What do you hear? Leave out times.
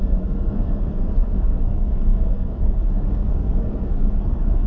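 Car driving at city speed, a steady low engine and road rumble.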